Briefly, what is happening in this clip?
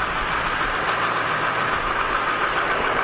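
Ford Powerstroke diesel engine starting up and running steadily.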